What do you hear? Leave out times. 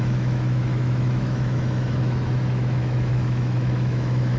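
Cessna 206's six-cylinder piston engine and propeller running steadily on approach to land, heard inside the cabin as a loud, even, low drone.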